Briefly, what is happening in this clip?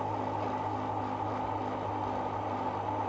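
Electric countertop blender motor running, blending avocado with ice and milk into avocado juice.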